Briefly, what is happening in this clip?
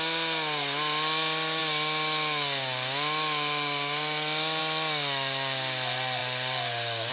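Chainsaw running at high revs and cutting into a burr oak log, its engine pitch sagging under load several times and recovering.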